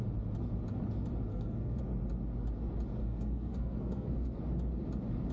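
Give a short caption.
Steady low rumble of a car driving through city traffic.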